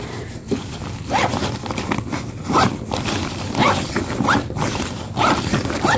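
Zipper on an airblown inflatable's fabric being worked in a series of short, quick zipping strokes, starting about a second in, to make sure it is closed all the way.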